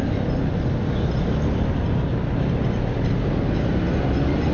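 Steady rumble of a vehicle on the move: a low engine drone under road and wind noise.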